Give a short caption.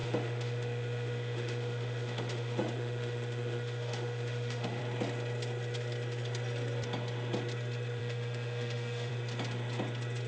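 Cozzoli FSV50 vial filling and stoppering machine running: a steady motor hum under continual light mechanical clicking.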